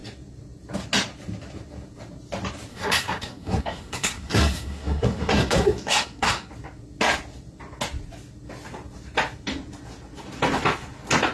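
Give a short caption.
Irregular kitchen clatter: knocks and clicks of things being handled, set down and opened at a counter, with a few louder knocks.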